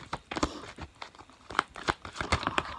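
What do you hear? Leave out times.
A deck of tarot cards being shuffled by hand: a quick, irregular run of card snaps and flicks.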